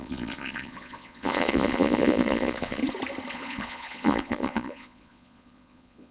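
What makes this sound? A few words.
water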